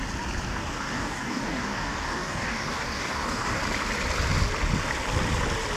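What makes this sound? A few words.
fountain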